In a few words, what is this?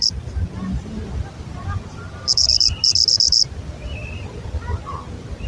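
insect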